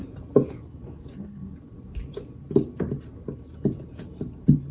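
Squeezed plastic bottle of slime activator squirting and sputtering into a plastic tub, with short wet squelches coming irregularly, about eight in five seconds.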